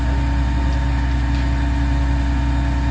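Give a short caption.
Rail grapple truck's engine running steadily with a steady whine over it as its crane swings and lowers a stick of rail.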